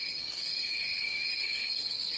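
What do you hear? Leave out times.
Rainforest ambience of a dense insect chorus: a steady high shrill drone.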